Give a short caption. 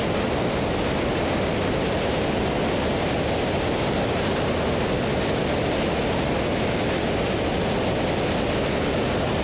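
Steady rush of wind over a camera mounted on the outside of a light aircraft in flight: a loud, even noise weighted to the low end, with no distinct engine or propeller tone standing out.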